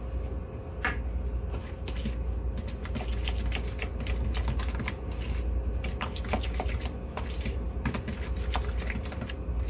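A spoon stirring and mashing softened butter with garlic powder in a bowl: an irregular run of small clicks and scrapes as it knocks against the bowl, with one sharp tap just under a second in.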